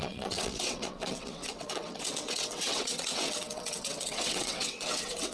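Cardboard toy box and clear plastic blister tray being handled and pulled open, the plastic crinkling and crackling in a dense run of small clicks.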